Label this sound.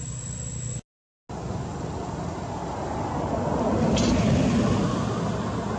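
traffic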